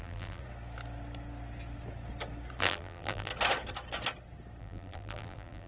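Mini excavator's diesel engine running steadily under load while the bucket digs out a tree stump, with a few loud, sharp cracking and scraping noises about three to four seconds in. The engine drops off a little before the end.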